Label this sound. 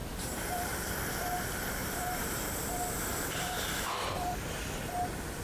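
surgical drill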